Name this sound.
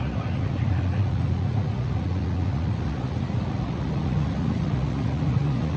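train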